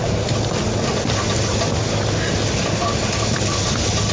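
Breakfast sausage sizzling steadily in a frying pan on a camp stove, with a sharp tap at the very start and a few light scrapes of a spatula stirring it.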